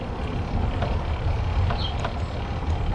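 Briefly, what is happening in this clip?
Steady low rumble of wind on the microphone and bicycle tyres rolling on a concrete path, with occasional light clicks.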